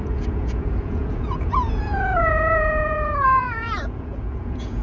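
Puppy howling once: a single drawn-out cry that starts high, slides steadily down in pitch and breaks off with a quick drop near the end, over the low rumble of a car interior.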